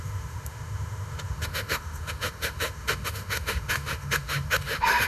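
Hand saw cutting through a small cedar limb in quick, even strokes, about five a second, starting about a second in. A rooster begins crowing near the end.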